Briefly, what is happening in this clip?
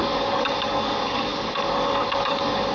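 Sharp little clicks, singly and in quick runs of two or three, over a steady electrical hum with a faint whine: control buttons being pressed to step through a media-center menu.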